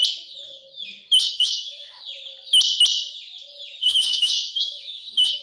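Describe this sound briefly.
Female rain quail calling.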